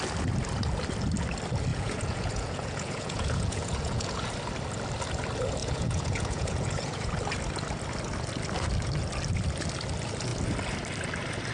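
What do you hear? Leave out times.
Shallow floodwater trickling over gravel, with scattered splashes and slaps as stranded catfish flop in the puddle and are snatched up by hand.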